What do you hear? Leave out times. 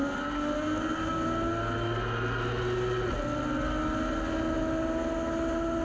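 Thunder Roadster TRX race car engine at racing speed, heard from the cockpit, over wind noise.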